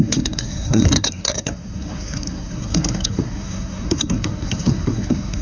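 Scattered clicks and knocks of gear being handled against a small fishing boat, the loudest about a second in, over a steady low rumble.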